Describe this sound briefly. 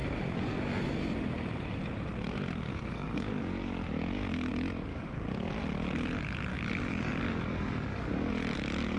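Dirt bike engine ridden hard around a motocross track, its pitch rising and falling again and again as the rider opens and closes the throttle, over a constant low rumble.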